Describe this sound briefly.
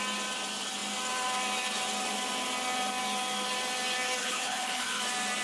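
Steam-driven 1890s sawmill running with a steady hum.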